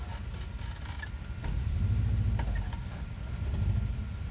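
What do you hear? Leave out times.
Volkswagen Kombi van's engine running, heard from inside the cab.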